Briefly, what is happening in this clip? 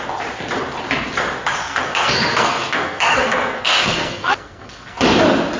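Table tennis rallies: the ball clicking back and forth off the bats and the table in quick exchanges, broken by several short silent breaks.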